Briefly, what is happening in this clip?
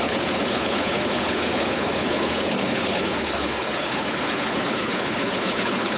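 Hitachi Zaxis 280 excavator's diesel engine running steadily, heard close to its radiator; its low hum shifts pitch a few times.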